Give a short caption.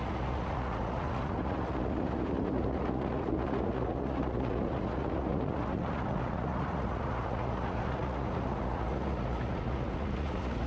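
Wind rushing over the microphone of a moving motorcycle, with the engine running steadily underneath.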